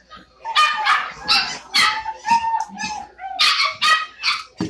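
Puppies barking in pet-store pens: a string of short, high barks, about two or three a second.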